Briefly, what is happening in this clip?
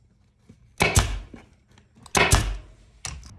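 Power stapler firing staples one at a time through rug fabric into a wooden footstool frame.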